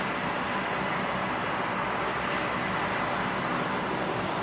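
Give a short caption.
A-10 Thunderbolt II's turbofan engines running as the jet taxis.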